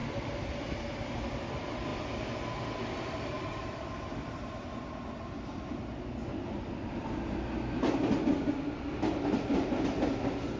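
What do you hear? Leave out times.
Electric commuter trains at a platform.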